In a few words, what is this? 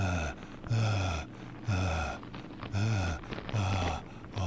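male voice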